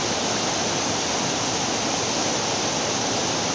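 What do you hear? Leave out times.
Mountain waterfall pouring down and rushing over boulders into a rocky stream: a loud, steady rush of water.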